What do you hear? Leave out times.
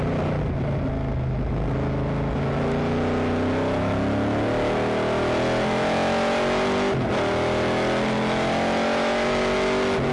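Race car engine heard from inside the car, pulling hard under full throttle and rising in pitch as the revs climb.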